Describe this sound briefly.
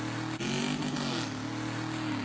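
Car engine revved over and over.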